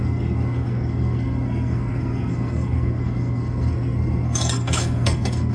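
Quarters clinking as they are played into a coin-pusher arcade machine: a short run of sharp metallic clinks near the end, over a steady low hum.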